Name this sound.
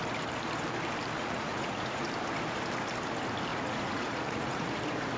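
rain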